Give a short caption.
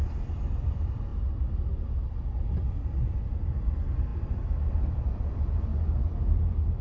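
Steady low rumble of a vehicle's engine and road noise, heard from inside its cab.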